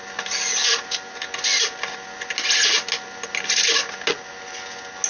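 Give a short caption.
Cordless drill-driver running in short bursts to drive small screws into a plastic and wood rail block, mixed with clicks and rubbing as the parts are handled.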